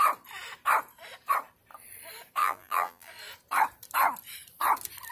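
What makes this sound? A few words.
dog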